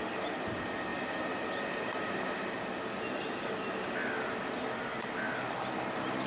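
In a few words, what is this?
insects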